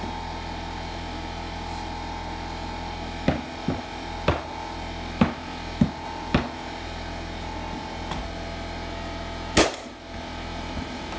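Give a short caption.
Mallet strikes on a pneumatic flooring stapler driving staples into red oak floor planks: about fifteen sharp knocks at uneven intervals, three of them louder bangs. A steady hum runs underneath.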